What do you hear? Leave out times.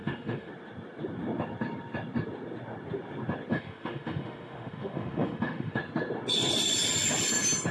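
Electric passenger train running past on the rails, wheels rumbling.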